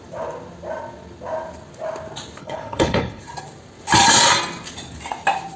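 Metal parts of a dismantled clothes iron clattering as they are handled on a workbench: a sharp clink about three seconds in, a louder clatter of metal about four seconds in, and a smaller clink after.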